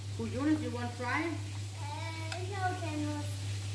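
A fork stirring and tossing a dressed salad in a dish, over a steady hiss of food frying in oil and a constant low hum. A voice talking is the loudest sound through most of it.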